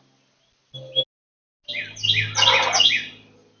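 A bird singing faintly: a quick run of three or four falling chirps, after a brief faint blip about a second in.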